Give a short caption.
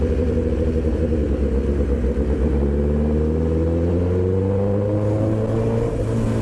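Honda CBR1000RR Fireblade's inline-four engine under way, its pitch climbing and falling several times as the throttle is opened and eased.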